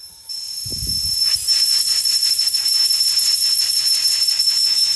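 Compressed air hissing into a car tire through the compressor hose at its valve, with a high steady whistle and a fast, even pulsing, starting about one and a half seconds in.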